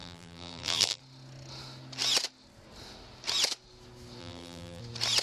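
Nerf foam-dart blaster being fired repeatedly, four sharp shots about a second and a half apart.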